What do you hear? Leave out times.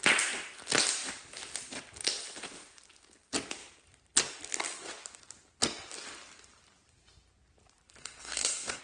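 Hands kneading and squishing a large mass of thick, glossy slime mixed with small beads.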